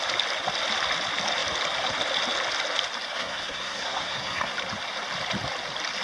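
Shallow stream flowing over rocks, a steady rush of water that becomes a little quieter about three seconds in.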